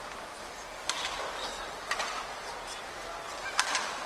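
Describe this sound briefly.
Badminton rackets striking a shuttlecock in a rally.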